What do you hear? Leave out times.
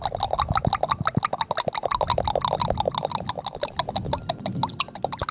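Layered ASMR mouth sounds.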